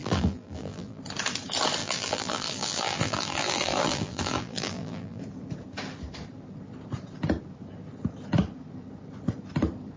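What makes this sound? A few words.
card pack wrapper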